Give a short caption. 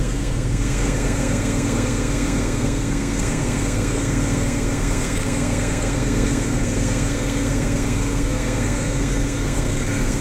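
2006 Isuzu LT133P bus's diesel engine running steadily under way.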